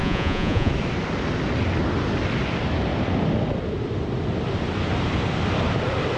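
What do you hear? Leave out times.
Freefall wind rushing and buffeting over a skydiver's camera microphone.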